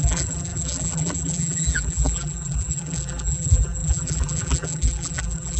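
Outdoor insect drone: a steady thin high-pitched whine with scattered soft clicks and one short squeak that rises and falls about one and a half seconds in.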